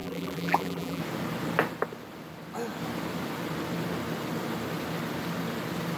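Tequila poured from a bottle into a blender jar of ice and peach purée: a steady splashing pour starting about half a second in, with a few light clinks.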